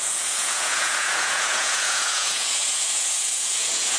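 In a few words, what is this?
steam locomotive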